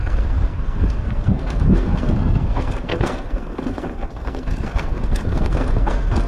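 Wind buffeting the microphone during a fast downhill mountain-bike descent, with irregular knocks and rattles from the bike running over rough trail.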